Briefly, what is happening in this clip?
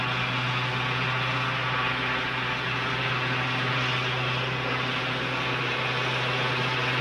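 Farm tractor engine running steadily at an even pitch while dragging the dirt track.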